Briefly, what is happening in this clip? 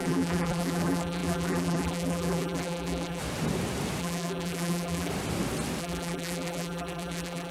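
Heavy rain pouring onto pavement.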